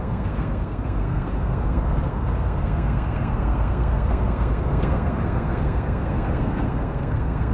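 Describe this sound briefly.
Steady low rumble of street traffic, motor vehicles running close by, with no pauses or sharp events.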